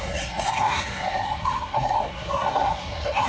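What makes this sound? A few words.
animal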